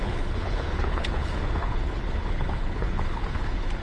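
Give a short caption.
Suzuki Vitara driving slowly along a rough dirt track: a steady low rumble of engine and tyres on the uneven ground, with wind buffeting the microphone and a few light knocks.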